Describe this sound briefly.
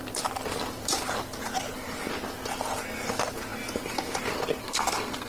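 Close-up crunching and chewing of powdery crushed ice, with a metal spoon scooping and scraping through the ice in a plastic blender cup. The crunching is an irregular stream of crackles with a few sharper clicks standing out, over a faint steady hum.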